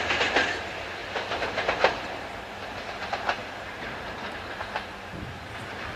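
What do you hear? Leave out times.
A single electric locomotive running light passes.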